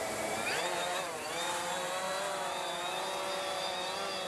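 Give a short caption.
Multi-rotor fishing drone's propellers whining in flight.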